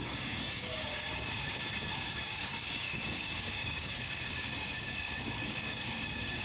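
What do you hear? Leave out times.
Sri Lanka Railways Class S11 express train running, heard from the carriage side.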